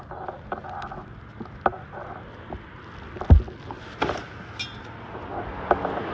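Scraping, rustling and knocking of debris being cleared off a floor, with a heavy thud about three seconds in and a brief metallic rattle just after.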